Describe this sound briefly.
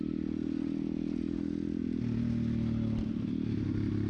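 Regulmoto Seven Medalist 150e pit bike's single-cylinder four-stroke engine running under way.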